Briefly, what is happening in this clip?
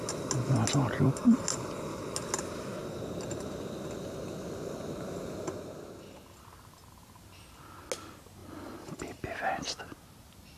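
A small gas camping stove burner (Soto Windmaster) running steadily under a Bialetti moka pot.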